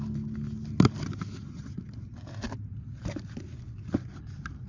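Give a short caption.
Corrugated cardboard shipping case being cut and torn open by hand: packing tape and cardboard scraping and tearing, with scattered sharp clicks as the flaps are worked open. A steady low hum runs underneath.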